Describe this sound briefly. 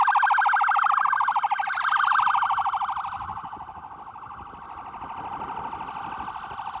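Ambulance siren passing by.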